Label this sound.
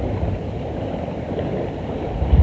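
wind noise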